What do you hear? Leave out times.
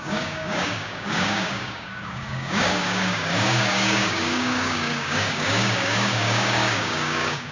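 Monster truck engine revving hard in repeated bursts, its pitch climbing and falling as the truck drives and jumps.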